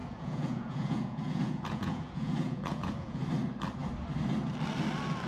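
Fireworks display: sharp bangs of bursting shells about once a second over a dense, steady rumble, with a hissing crackle building near the end.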